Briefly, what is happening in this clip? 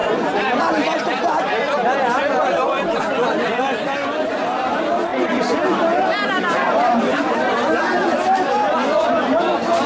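Crowd chatter: many voices talking over one another at once, steady and loud, with no single speaker standing out.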